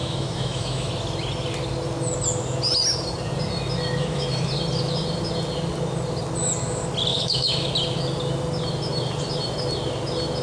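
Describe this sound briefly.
Small songbirds singing repeated trilling phrases.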